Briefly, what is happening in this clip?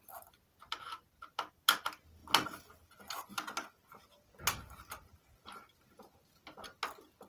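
Irregular clicks, knocks and short scrapes as a plastic home-theatre casing, its circuit boards and cables are handled and moved about.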